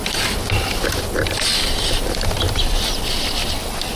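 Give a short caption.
Fishing tackle being handled in a kayak: small clicks and knocks, with water sloshing at the hull.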